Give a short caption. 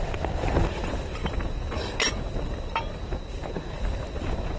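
Metal camp cookware being handled: small knocks.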